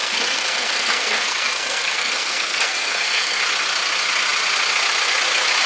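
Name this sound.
tractor engine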